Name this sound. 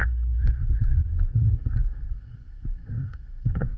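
rifle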